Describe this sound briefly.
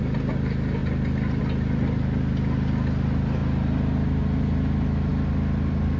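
Riding lawn mower engine running steadily while the mower is driven.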